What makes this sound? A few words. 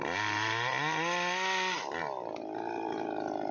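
chainsaw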